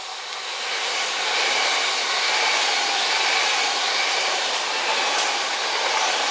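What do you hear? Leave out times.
Southern Class 377 electric multiple unit passing through the station without stopping.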